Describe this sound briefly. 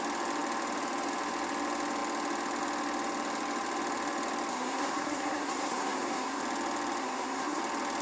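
Film projector running with a steady mechanical whir.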